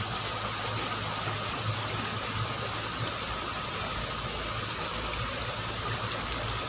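Steady, even rush of running water with rain falling on the surface of a small flooded canal.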